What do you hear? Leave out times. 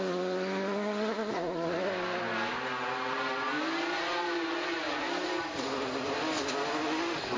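Rally car engines at full throttle on gravel stages, one car after another. Each engine note climbs and drops repeatedly as the cars shift gears and pass by.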